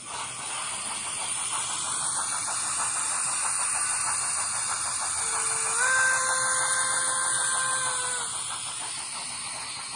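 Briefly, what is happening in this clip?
Sound decoder of an Nn3 model steam locomotive playing through its tiny speaker.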